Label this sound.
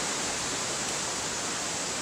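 rushing noise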